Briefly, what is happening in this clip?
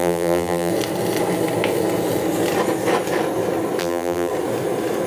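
A Big Shot GT8000 handheld butane blowtorch burning with a steady jet roar as it sears the skin of fish.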